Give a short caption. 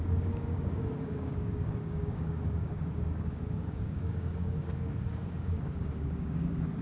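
Motor vehicle running.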